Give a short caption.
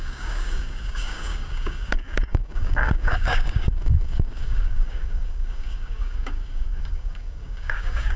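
Wind and water noise on board an Extreme 40 racing catamaran.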